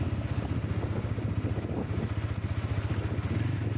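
Motorcycle engine running steadily while riding along slowly, a fast, even low pulsing throb.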